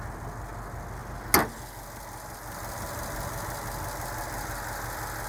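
2017 Subaru WRX STI's 2.5-litre turbocharged flat-four engine idling steadily, with one sharp click about one and a half seconds in.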